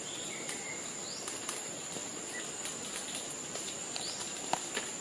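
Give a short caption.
Tropical forest ambience: a steady high-pitched insect drone with scattered bird calls, short whistled notes and quick runs of chirps, and a few sharp taps.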